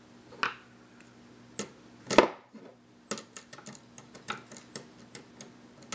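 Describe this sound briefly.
Small irregular clicks and scrapes of a screwdriver working the screw terminals of a metal-cased switching power supply as a wire is fastened down, with wire and tool handling.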